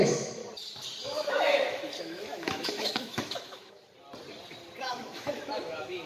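A basketball bouncing on the court floor, with a run of quick bounces about halfway through, amid voices calling out in a large covered court.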